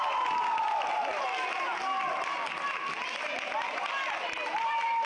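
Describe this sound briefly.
Live basketball game in a gymnasium: a basketball bouncing on the hardwood court among players' and spectators' voices, echoing in the hall.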